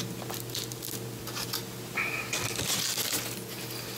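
A few light taps as a glass is set down on the table, the sharpest about a second in, then the foil sandwich wrapper crinkling for about a second as a bagel sandwich half is lifted from it.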